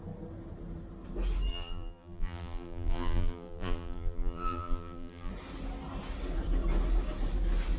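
Excavator demolishing a concrete building with its breaker attachment, heard from inside the cab. From about one and a half seconds in until near the end, the engine works under load over crunching concrete and short high-pitched metallic screeches, then drops back to a steady idle rumble.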